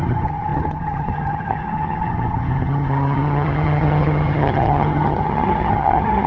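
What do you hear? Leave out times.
Turbocharged Mazda Miata's four-cylinder engine revving up and falling back under the driver's foot while drifting.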